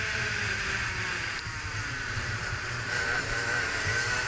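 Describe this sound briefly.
Rotax Max 125cc single-cylinder two-stroke kart engine at racing pace, its revs climbing and falling again and again through the corners and straights. The sound dips sharply a few times where the throttle comes off for braking.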